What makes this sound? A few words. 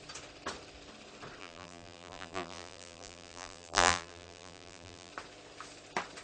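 vacuum cleaner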